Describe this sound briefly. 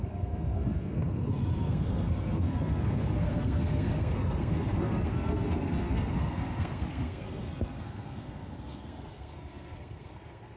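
A rail train passing.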